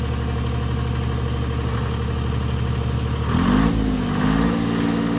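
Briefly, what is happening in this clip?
Timberjack log skidder's diesel engine running steadily while its winch drags logs in on the cable.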